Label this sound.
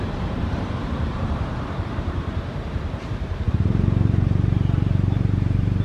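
vehicle engine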